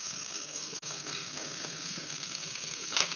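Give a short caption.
Sliced onions frying in hot oil in a karahi.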